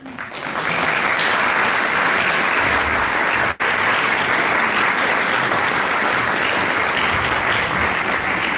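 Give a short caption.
Audience applauding in a large hall.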